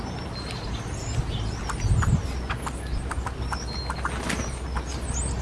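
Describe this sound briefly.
Small songbirds chirping and twittering in short, scattered calls, over a low background rumble and a few dull thumps.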